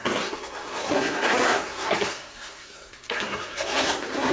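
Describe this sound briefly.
Repeated, irregular scraping and rubbing strokes from something being handled.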